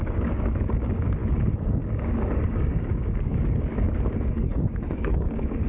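Wind buffeting the microphone over the rumble of an Ibis Ripley AF mountain bike rolling over bumpy dirt singletrack, with frequent small clicks and rattles from the bike.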